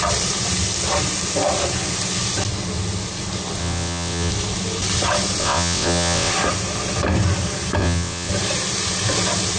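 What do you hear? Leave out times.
Diced vegetables and instant noodles sizzling in a hot pot as they are stirred and tossed, the hiss swelling and easing in stretches.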